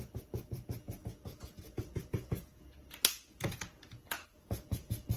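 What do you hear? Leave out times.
Washable felt-tip marker scratched quickly back and forth on a paper towel over a table.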